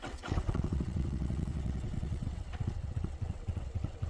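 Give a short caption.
Harley-Davidson Milwaukee-Eight 114 V-twin with an S&S 475 cam, running loud on a freshly flashed auto-tune map.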